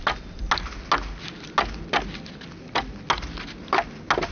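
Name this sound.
wood chopping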